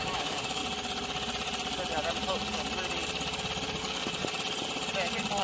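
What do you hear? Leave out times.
Small outboard motor idling steadily.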